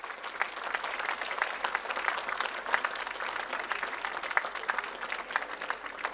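Concert audience applauding, many hands clapping densely. The applause tails off near the end.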